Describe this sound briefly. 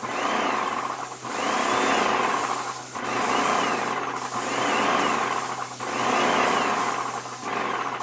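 Graco Magnum X5 airless paint sprayer spraying.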